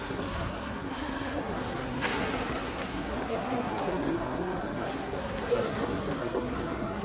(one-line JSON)
{"title": "HBF Weimar, Deutschland - station hall ambience", "date": "2016-01-27 18:10:00", "description": "Weimat main station hall ambience\n(Sony PCM D50)", "latitude": "50.99", "longitude": "11.33", "altitude": "237", "timezone": "Europe/Berlin"}